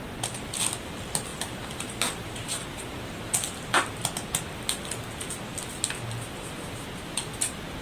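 Scissors snipping through folded paper: faint, short, irregular snips, about two a second, with a pause near the end.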